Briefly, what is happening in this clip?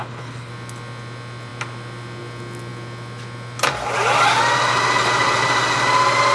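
Bridgeport Series 1 milling machine head running with a steady whine.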